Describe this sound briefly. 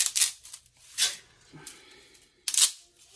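Dry fettuccine noodles snapping as they are broken by hand.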